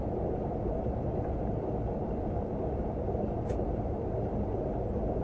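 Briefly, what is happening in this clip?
Steady, deep rush of airflow and engine noise inside a Boeing 737NG cockpit on approach, holding even throughout.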